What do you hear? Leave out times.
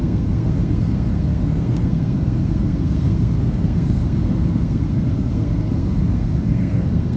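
Steady low roar of jet engines and rushing air inside the cabin of a Boeing 737 airliner on its approach for landing.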